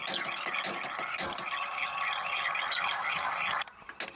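Campervan gas stove burners lit and hissing, with a quick run of sharp clicks and crackles over the first second and a half, as the stove is burned to dry it out. The hiss drops away sharply near the end, followed by one last click.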